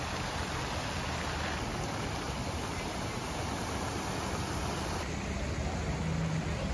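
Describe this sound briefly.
Fountain jets spraying and splashing into a shallow pool: a steady rushing of water.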